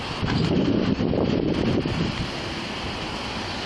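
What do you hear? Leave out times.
Handling noise from a body-worn camera as its wearer moves and handles things: a steady background hiss with scattered small clicks and jingles of gear.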